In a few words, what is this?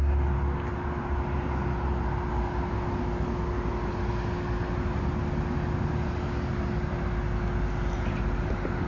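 traffic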